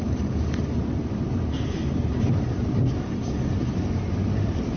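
Semi-truck's engine running and its tyres throwing up spray as it drives through slushy floodwater and passes close by, with a louder swell about three seconds in.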